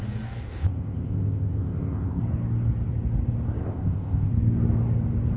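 Low, steady drone of a propeller aircraft flying over, growing gradually louder as it approaches.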